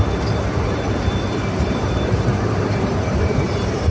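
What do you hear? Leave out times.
Tractor diesel engine running steadily in the background.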